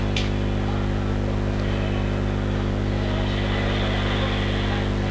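Steady electrical mains hum, a buzz with many evenly spaced overtones, over a background hiss. Faint scratching of a pen writing on paper in the middle.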